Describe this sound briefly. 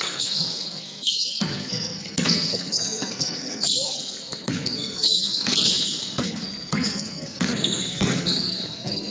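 Basketball game play: the ball bouncing on the court at irregular intervals, with short high-pitched squeaks of sneakers on the floor.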